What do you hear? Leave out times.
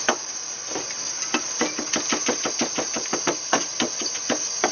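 Kitchen knife mincing garlic on a wooden cutting board: quick, even chopping knocks in long runs, broken a few times by louder scrapes of the blade gathering the mince together.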